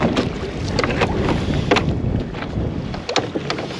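Sharp knocks and clunks from a bow-mounted trolling motor being swung out and lowered over the bow of a boat, over steady wind noise on the microphone.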